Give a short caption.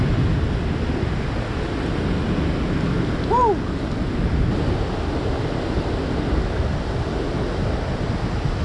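Steady rush of water released through a dam's open spillway flood gates, churning past the boat, with wind buffeting the microphone.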